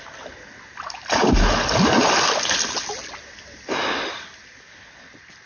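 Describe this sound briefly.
Water splashing and a man's loud breathing as a diver surfaces in a river: a short splash.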